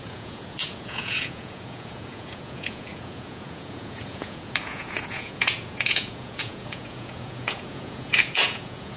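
Metal parts of a pneumatic drill's air motor clicking and tapping against each other as they are handled and fitted together: a sharp click about half a second in, a run of lighter clicks around the middle, and the loudest click near the end.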